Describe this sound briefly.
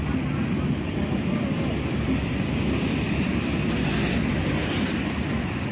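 Steady low rumble of road traffic and engines, with faint voices of people in the background.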